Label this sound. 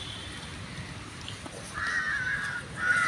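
crow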